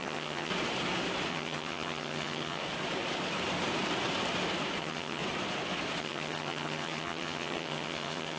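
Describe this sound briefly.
Rain falling on a car's windshield and roof, heard from inside the car as a steady wash of noise.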